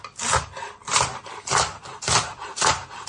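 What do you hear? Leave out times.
Knife cutting spring onions. First come scattered snips and clicks as the flower heads and stem ends are cut off.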